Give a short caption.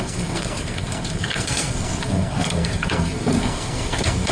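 Scattered clicks and light knocks of a hard drive being handled and slid into the metal drive bay of a desktop computer case.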